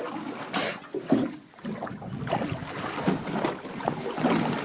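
Sea water sloshing and splashing against the side of a boat where a dolphin swims at the surface, with a sharper splash about half a second in and another about four and a half seconds in.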